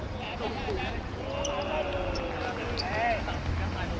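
Football being kicked and bouncing on an artificial pitch, a few short knocks, with players calling out across the field. A steady low rumble runs underneath.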